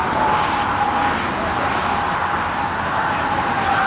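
Steady noise of highway traffic passing, with a thin whine that slowly falls in pitch.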